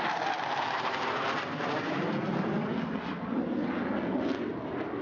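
MiG-29 Fulcrum fighter jet flying past under power, its twin Klimov RD-33 turbofans making a loud, steady jet rush with slow whooshing sweeps that fall and rise in pitch.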